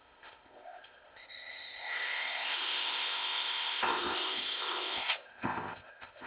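Red Milwaukee cordless drill boring through the plastic wall of a 5-gallon bucket: the motor spins up about two seconds in, runs steadily under load, then stops suddenly after about three seconds. A couple of knocks follow near the end.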